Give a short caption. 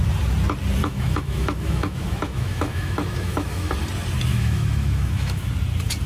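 A cleaver chopping meat at a street food stall.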